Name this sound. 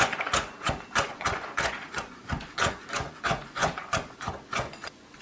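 knife chopping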